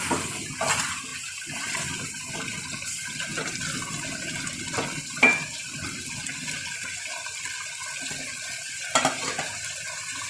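Pork humba's dark sauce bubbling in a stainless steel pot on the stove, a steady bubbling hiss. A few short sharp clicks break in, the loudest about halfway through.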